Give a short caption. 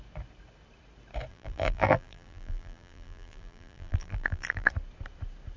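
Sound taken with the camera under water.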